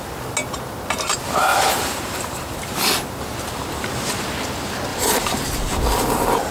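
Cup ramen and its paper-and-plastic packaging being handled by hand: a few sharp clicks, then several short crinkles and rustles, the loudest about one and a half seconds in.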